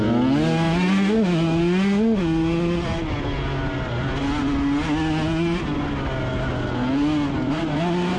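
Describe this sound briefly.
Off-road dirt bike engine ridden hard, heard from the rider's chest.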